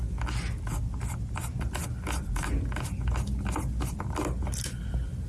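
Screwdriver turning a small screw out of an electric skateboard's ESC housing: a run of irregular small clicks and scrapes from the bit working in the screw head, over a steady low rumble.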